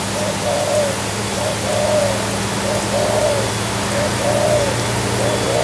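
Spotted dove cooing: a regular series of short, arched coos, about one a second.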